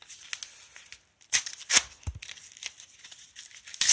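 Plastic packet crinkling and tearing as it is bitten open, with irregular crackles and sharp rips, the loudest about one and a half and two seconds in and again near the end.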